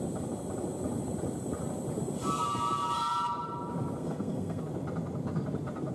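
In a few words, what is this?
steam locomotive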